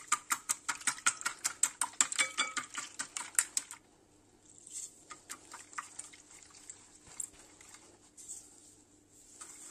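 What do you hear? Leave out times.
Whisk beating eggs and sugar in a glass bowl: fast, rhythmic ticks of the wires against the glass. The ticks come in two long spells.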